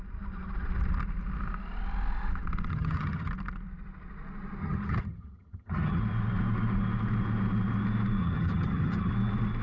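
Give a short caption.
Radio-controlled truck driving through a shallow creek: its motor and drivetrain whine under throttle over water splashing and wind rush on the onboard camera. The noise dips out briefly a few times.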